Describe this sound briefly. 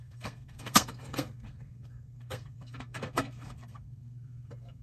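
Aprilaire E100 dehumidifier's sheet-metal cabinet being handled and fitted back over the unit by hand: scattered metal clicks, knocks and rattles.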